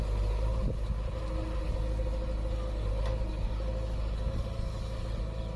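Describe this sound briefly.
JCB 3DX backhoe loader's diesel engine running steadily while the machine works its backhoe arm, digging and lifting soil, with a steady whine over the engine.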